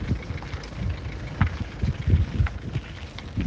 Sound effects > Vehicles
car idle engineoff windy
Car equipped with studded tyres, coming to a full stop from idle speed with the engine turning off, on an asphalt road. Recorded in an urban setting with windy conditions, in a near-zero temperature, using the default device microphone of a Samsung Galaxy S20+.
engineoff, car, idle